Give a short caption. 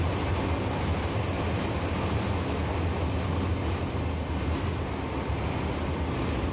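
Interior of a moving 81-717.5 metro car.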